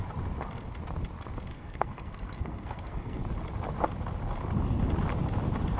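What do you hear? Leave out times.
Mountain bike riding down a dirt singletrack, heard from the rider: wind rumble on the microphone and tyre noise over the trail. The bike rattles and clicks over the bumps.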